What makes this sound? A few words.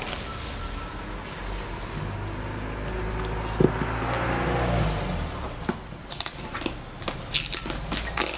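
plastic wrap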